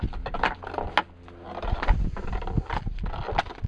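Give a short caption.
Footsteps crunching on packed snow at a walking pace.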